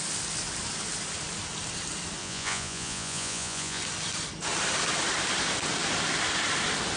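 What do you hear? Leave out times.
A spray of water hissing and pattering like rain on a corrugated plastic roof and mud wall during a water test.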